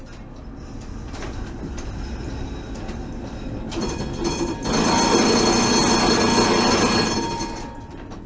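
Tram wheels squealing on curved street track over a steady running rumble, heard from inside a tram cab. The squeal is a cluster of high, steady tones that grows from about four seconds in, is loudest from about five to seven and a half seconds in, then eases.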